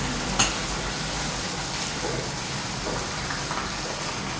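Oil sizzling steadily in a wok over a gas burner, with a single sharp metal clink about half a second in as the lid of a round steel spice box is lifted off.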